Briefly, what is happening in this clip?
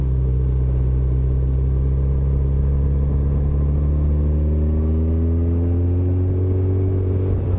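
Touring motorcycle engine running on the open road, heard from the rider's seat over a steady low wind rumble.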